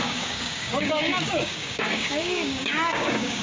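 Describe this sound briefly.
Food frying and sizzling in a large iron kadai over a wood fire, stirred with a long-handled metal ladle that scrapes and clacks against the pan several times.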